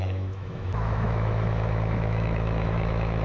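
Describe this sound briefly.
Exhaust of a 2018 Audi S4's turbocharged V6, fitted with aftermarket front pipes and recorded right at the tailpipes.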